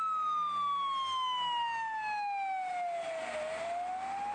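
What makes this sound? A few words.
fire truck siren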